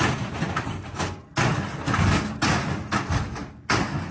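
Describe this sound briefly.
Steel pry bar forced against an ATM's sheet-metal cabinet: a run of loud metal clanks and scraping bursts, repeated several times, as the cabinet is levered open.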